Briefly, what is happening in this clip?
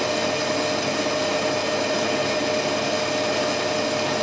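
Metal lathe turning down a steel shaft.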